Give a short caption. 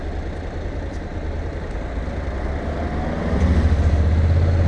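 Honda Integra's parallel-twin engine idling at a standstill.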